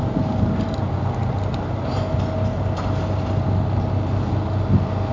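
Steady low hum of an idling engine with a thin steady tone above it, and a few faint ticks.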